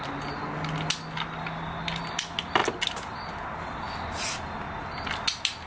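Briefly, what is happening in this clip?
Hand tools working on a motorcycle engine: scattered clicks, taps and scrapes of a ratchet and wrench on bolts and metal.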